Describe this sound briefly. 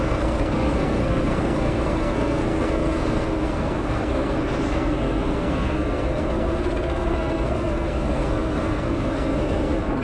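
Stock Predator 212 single-cylinder four-stroke engine on a Coleman B200R mini bike running at a steady cruising speed, with wind rush on the microphone.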